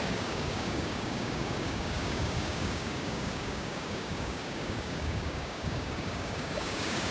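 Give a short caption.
Ocean surf breaking and washing into a rocky cove.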